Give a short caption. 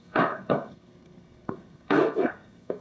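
Hands rolling bread dough into a long rope on a countertop.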